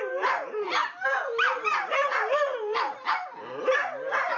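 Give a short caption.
Several dogs howling together in wavering, overlapping tones, mixed with short barks and yips.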